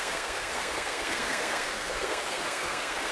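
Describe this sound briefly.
Shallow stream flowing over rocks: a steady rush of running water.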